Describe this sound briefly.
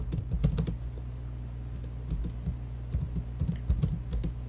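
Typing on a computer keyboard: irregular runs of quick keystrokes with short pauses between words, over a steady low hum.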